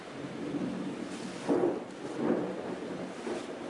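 Thunder rolls in over the steady hiss of rain, building about a third of a second in and rumbling in three surges, the loudest near the middle.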